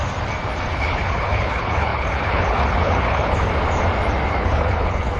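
Four-engine Boeing 747 jet airliner rolling out just after touchdown: a steady roar of jet engines with a deep rumble and a thin, high, steady whine.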